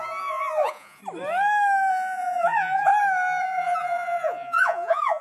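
A dog and people howling together in long drawn-out howls: one about a second long, then a longer one lasting about three seconds, then wavering up-and-down wails near the end.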